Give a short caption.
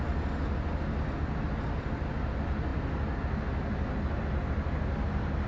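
Heavy diesel engine of a truck-mounted crane running steadily, a low hum under a broad rushing noise.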